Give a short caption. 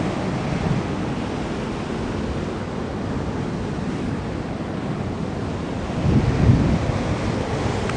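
Sea surf washing and breaking on a rocky shore, a steady rushing noise with wind on the microphone.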